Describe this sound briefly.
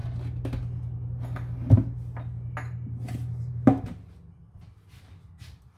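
Stainless steel mixing bowl set down and shifted on a granite countertop: a few metallic knocks and clanks.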